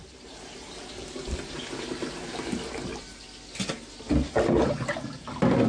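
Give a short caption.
Kitchen sink tap running.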